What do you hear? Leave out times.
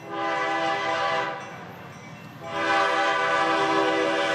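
Diesel locomotive's multi-note air horn sounding for a grade crossing: a long blast, a short blast.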